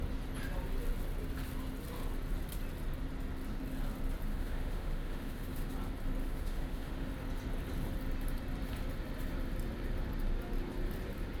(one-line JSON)
{"title": "Zhongli Station, Taoyuan City - At the station platform", "date": "2017-02-07 17:39:00", "description": "At the station platform, The train arrives and departs", "latitude": "24.95", "longitude": "121.23", "altitude": "139", "timezone": "GMT+1"}